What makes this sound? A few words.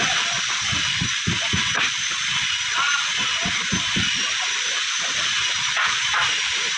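boatbuilding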